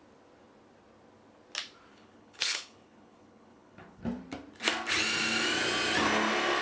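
Power drill with a cone-shaped bit boring a hole through a bucket lid. Two sharp knocks come first, then a few short trigger blips, and from about five seconds in the drill runs steadily with a whine as it cuts.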